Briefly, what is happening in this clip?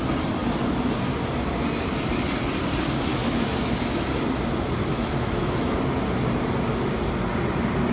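Taiwan High Speed Rail 700T high-speed train pulling out of an underground station, its carriages running past at close range with a steady noise of wheels and air.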